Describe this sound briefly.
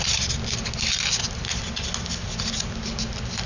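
Cardstock being creased and pinched by hand as origami folds are nested: faint, irregular paper crinkles and small sharp clicks.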